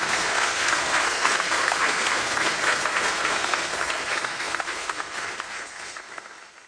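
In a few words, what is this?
applause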